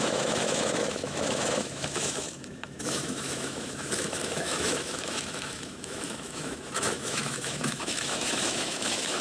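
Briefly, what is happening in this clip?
Hand rummaging through styrofoam packing peanuts, which rustle and rub together, with plastic wrapping crinkling as the box is handled.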